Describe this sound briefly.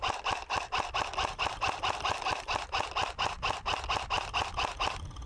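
Airsoft electric rifle firing full-auto in five bursts of rapid, evenly spaced shots.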